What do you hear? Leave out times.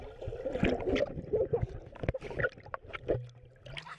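Muffled sloshing and gurgling of shallow water heard from underwater, with scattered knocks and clicks.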